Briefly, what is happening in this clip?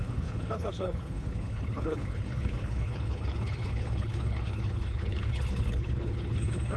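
A classic rally car's engine running at low speed as it rolls past close by, with people talking around it.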